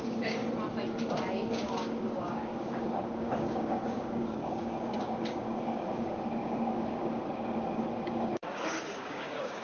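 Passenger train running at speed, heard from inside the carriage: a steady hum over a continuous rumble. About eight seconds in it cuts off abruptly to quieter street noise.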